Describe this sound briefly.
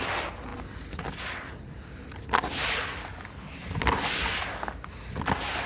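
Handfuls of crumbly sand-cement mix are squeezed and dropped back into a bowl.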